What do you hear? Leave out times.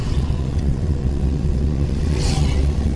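Vehicle driving along a road: a steady low rumble of engine and road noise.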